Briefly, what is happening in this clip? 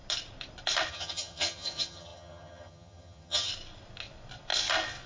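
Dry wisteria seed pods bursting open on the vine: about a dozen sharp, irregularly spaced pops and cracks, the explosive splitting by which wisteria scatters its seeds.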